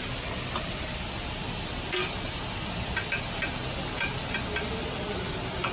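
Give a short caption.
Sharp metal clicks and clinks of a hex key turning bolts in a steel base bracket, scattered and irregular over a steady hiss.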